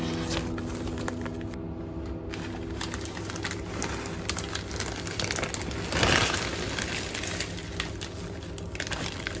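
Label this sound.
plastic bag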